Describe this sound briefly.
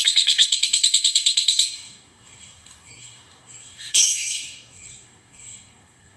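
Fischer's lovebird singing a long 'ngekek' trill.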